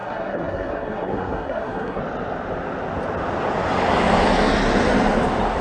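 A car driving over a road bridge: a steady rush of tyre and road noise that swells to a peak about halfway through and then fades. A single sharp click comes near the end.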